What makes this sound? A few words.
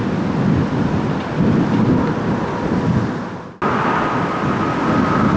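jet airliner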